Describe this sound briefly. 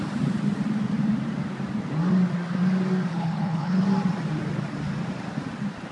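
Small jet boat's engine running at varying revs, its note swelling and falling as the boat pushes through a rocky rapid, over rushing water.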